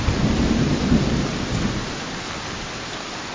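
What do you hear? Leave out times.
Steady rain with rolling thunder.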